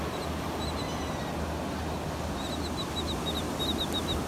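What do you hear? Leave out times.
A flock of seabirds on the beach calling in short, high notes that come in quick clusters, over the steady wash of surf.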